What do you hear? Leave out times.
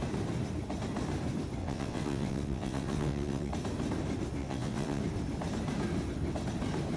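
Covered hopper cars of a long freight train rolling past: steady noise of steel wheels on the rails, with repeated clickety-clack as the wheels cross rail joints.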